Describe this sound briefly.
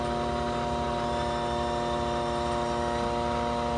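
Research ship's machinery running with a steady drone made of several held tones over a low rumble, as from the vessel's engines and deck crane hydraulics.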